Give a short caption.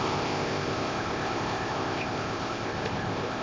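Tractor diesel engines running steadily under load as two tractors drag rotary tillers through flooded paddy mud, fading slightly as they move away.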